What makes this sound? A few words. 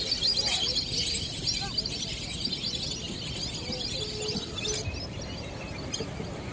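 birds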